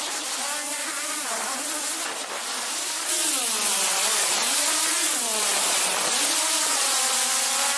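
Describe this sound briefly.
DJI Mavic 2 Pro quadcopter's propellers whining close up over a rushing hiss, the pitch sliding up and down as the motors change speed.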